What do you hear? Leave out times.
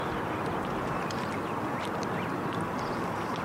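River water flowing and lapping in a steady wash, with small ticks of water.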